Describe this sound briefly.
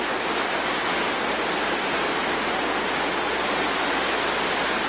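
Waterfall pouring over smooth rock: a steady rush of falling water with no breaks or distinct splashes.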